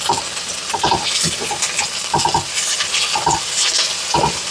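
A plastic spatula scraping and knocking irregularly around a nonstick frying pan, stir-frying garlic, red onion and jalapeño in a little oil, with a faint sizzle underneath.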